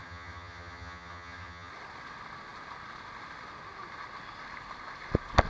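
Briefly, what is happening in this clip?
Water running steadily down a waterfall's rock cascade.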